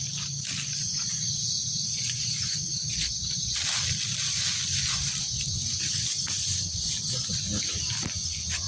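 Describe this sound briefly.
Steady high-pitched insect chorus, such as crickets, droning without a break, with scattered short clicks and rustles of plastic bags and food being handled close by.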